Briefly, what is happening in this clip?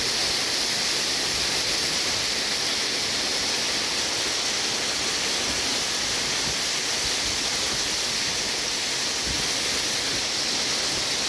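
Heavy hail and rain pelting flooded fields and standing water, a dense, steady hiss with no single impacts standing out. The stones are a little bigger than quarters.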